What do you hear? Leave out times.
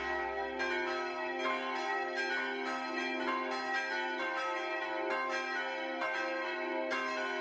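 Several electrically driven church bells swinging and ringing together, their strokes overlapping in a dense, continuous peal with long-sustained ringing tones.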